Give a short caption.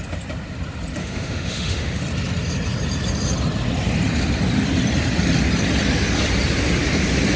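A train approaching and running past.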